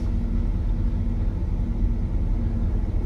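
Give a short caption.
A vehicle engine idling: a steady low rumble with an even hum.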